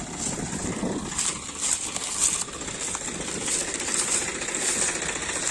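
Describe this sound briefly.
Swaraj tractors' three-cylinder diesel engines running steadily.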